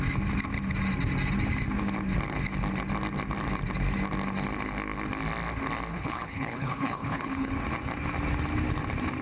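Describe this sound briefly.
Side-by-side UTV engine running hard on sand, its pitch rising and falling with the throttle, under heavy wind noise on an onboard camera microphone.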